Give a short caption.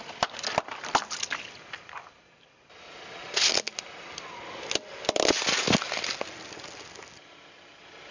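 Objects crushed under a car tyre: repeated bouts of cracking, crunching and clinking of plastic toys and small hard pieces breaking, about five bouts in all.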